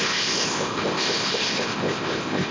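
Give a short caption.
Loaded coal hopper cars rolling past close by, a steady rumble and clatter of steel wheels on the rails, with faint high wheel squeals now and then.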